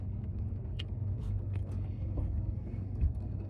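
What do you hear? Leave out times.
Chewing crispy French fries: small irregular crunches and mouth sounds over a steady low hum in the car's cabin.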